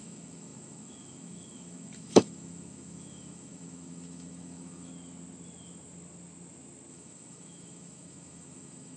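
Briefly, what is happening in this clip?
Arrows shot from a longbow striking a foam-board target, each a single sharp thwack.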